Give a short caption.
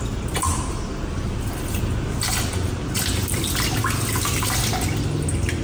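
Tap water running into a filled kitchen sink while small hands slosh and splash in it.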